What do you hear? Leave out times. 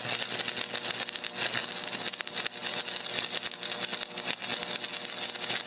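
Stick (arc) welding with a 3/32-inch 6013 electrode on DC electrode positive, on thin sheet steel: a steady, dense crackle and sizzle of the arc and spatter over a low hum.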